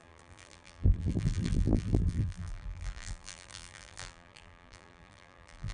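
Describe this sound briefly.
African grey parrot crunching and biting at a biscuit in its packet with its beak: scattered sharp cracks and clicks.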